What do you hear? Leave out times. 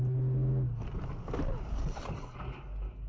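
Road vehicle sound heard from inside a moving car.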